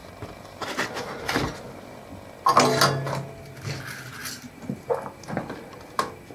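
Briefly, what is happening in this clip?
Handling noise from a circuit board with potentiometer shafts being moved about on a cardboard sheet: light clicks and scraping rustles in a few short clusters.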